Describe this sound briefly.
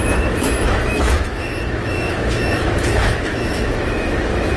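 Interior sound of a Siemens SD160 light-rail car running and pulling into a station: a steady low rumble.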